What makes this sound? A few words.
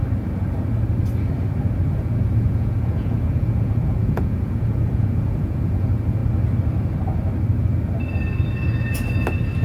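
tram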